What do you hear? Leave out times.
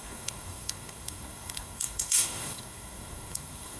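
Hard plastic model-kit parts clicking and tapping as they are handled and pressed onto the model.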